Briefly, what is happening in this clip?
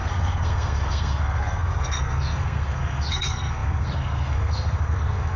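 Outdoor ambience with birds calling.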